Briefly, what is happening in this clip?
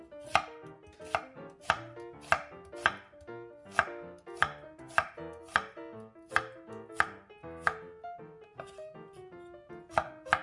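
Kitchen knife chopping an onion on a wooden cutting board.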